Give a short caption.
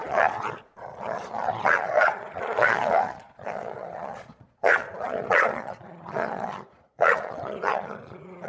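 Prairie dogs growling and barking in repeated short, harsh bursts, grouped in runs with brief pauses between them.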